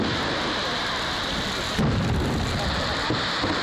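Fireworks display: exploding shells booming, with a sharp bang about two seconds in, over a continuous loud hiss.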